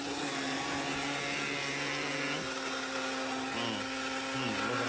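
Electric coffee grinder running, grinding coffee beans: a steady motor whine whose pitch dips briefly a couple of times near the end.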